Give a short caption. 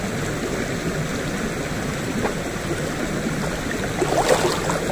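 Steady running water, like a stream.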